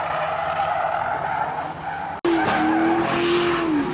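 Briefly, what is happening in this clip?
Car doing a burnout: the engine revved hard and held high while the rear tyres spin and squeal on the asphalt.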